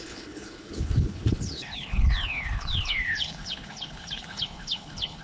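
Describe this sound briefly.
Frozen lake ice cracking and singing.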